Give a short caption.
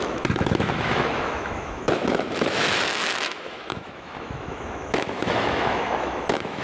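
Total FX Trafalgar combined multi-shot firework cake firing.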